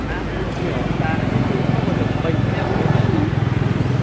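Indistinct voices of people talking in the background over a low, steady hum.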